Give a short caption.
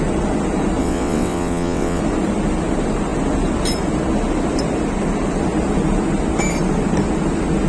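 Steady mechanical hum of background machinery, with three light metallic clinks of steel fuel-injection-pump parts (plunger, barrel and pump housing) being handled and knocked together, spread through the stretch.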